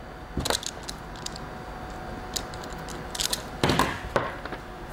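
Small clicks and snaps from electrical cable, a crimp terminal and hand tools being handled: one about a second in, then a louder cluster about four seconds in. Under them runs a faint steady hum.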